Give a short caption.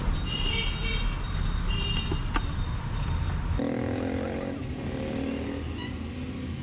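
Busy road traffic.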